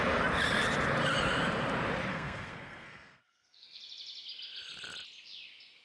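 Jet airliner landing, its engine noise a loud, even rush that fades out about three seconds in. After a short silence comes faint, high chirping.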